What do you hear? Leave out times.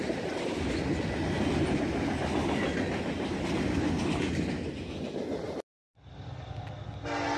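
Freight train passing close by: a steady rumble and clatter of tank cars, boxcars and covered hoppers rolling on the rails.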